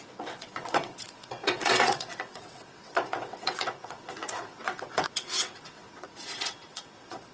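Screwdriver undoing a screw and hands fitting cables and a battery connector into a UPS's sheet-metal chassis: irregular clicks, scrapes and small metallic knocks, the loudest knock about one and a half seconds in.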